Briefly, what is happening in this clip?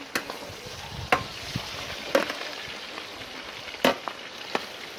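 Beef frying in hot oil in a pan.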